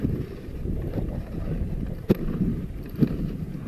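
Dog sled running over a packed snow trail: a steady low rumble of runners on snow mixed with wind on the microphone, with a couple of sharp knocks from the sled a little past halfway.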